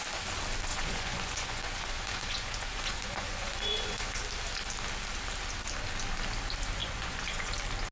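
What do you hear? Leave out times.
Onion pakoda batter deep-frying in hot oil in an aluminium kadai: a dense, steady sizzle full of small crackles and pops.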